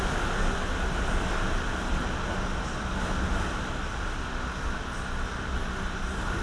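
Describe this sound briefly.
New York City Subway A train heard from inside the car as it runs into a station.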